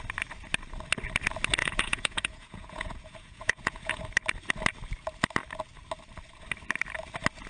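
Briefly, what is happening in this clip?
Mountain bike rolling downhill on a forest track thick with fallen leaves: tyres rustling through the leaves, with frequent sharp clicks and rattles from the bike over bumps, picked up through the handlebar-mounted camera.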